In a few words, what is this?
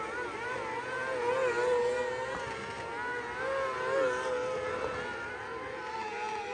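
race car engine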